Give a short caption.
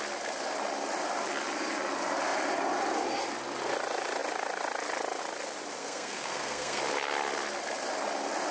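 Helicopter in flight, heard from inside the cabin.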